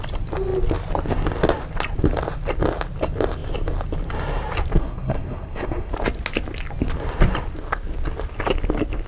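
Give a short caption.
Close-miked mouth sounds of a person chewing food: wet smacks and small sharp clicks.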